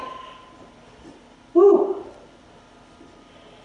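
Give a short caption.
Glass wine bottle handled and set down on a table: a few separate clinks and knocks.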